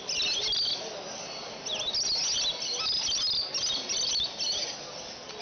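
Caged parrots at a bird show calling in shrill bursts of chirps and squawks, with a quieter stretch about a second in. The sound cuts out for an instant near the end.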